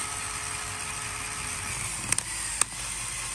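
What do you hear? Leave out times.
LEGO Technic gearbox driven by a small LEGO electric motor, whirring steadily with the gears meshing.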